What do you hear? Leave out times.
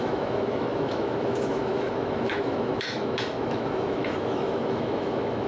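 Kitchen knife knocking on a wooden cutting board while an onion is diced.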